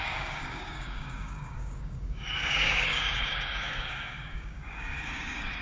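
Slow, deep breathing during a yoga sun salutation: three long, audible breaths, the middle one the loudest.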